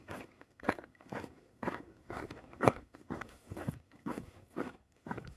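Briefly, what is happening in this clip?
Footsteps of a person walking at a steady, even pace on a concrete road, each step a short scuff.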